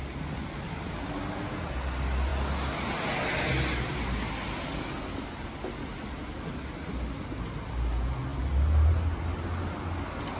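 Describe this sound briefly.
Street traffic on a wet road: steady traffic noise.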